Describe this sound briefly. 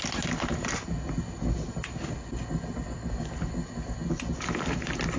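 Irregular light clicks, taps and crinkles of a plastic food bag being handled in a bowl with a spoon and a bottle.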